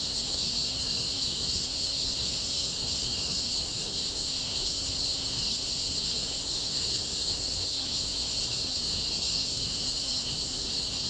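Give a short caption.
Steady, high-pitched drone of a rainforest insect chorus, with a few faint, brief bird notes scattered through it.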